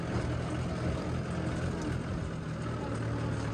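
Tractor engine running steadily under way, a low even drone.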